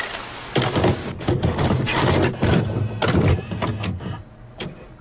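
VCR tape mechanism: a cassette being loaded and engaged, a string of irregular clunks and clicks with mechanical whirring, dying down near the end.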